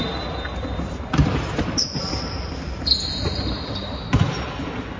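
A basketball thumping on the gym court three separate times, with long high-pitched squeaks in between.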